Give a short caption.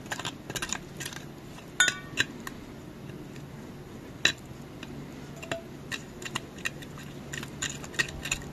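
Scattered light clinks and taps of a metal cup, plastic scoop and bowl as ingredients are measured and poured into flour for bread dough.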